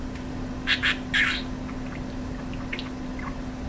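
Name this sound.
budgie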